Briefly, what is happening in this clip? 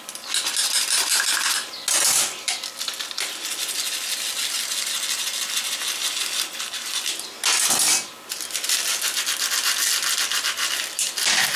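A bottle brush scrubbing the inside of a guinea pig water bottle in dish-soap water: a fast, steady rasp of bristles. It comes in stretches with short pauses, and there are a few louder knocks or scrapes.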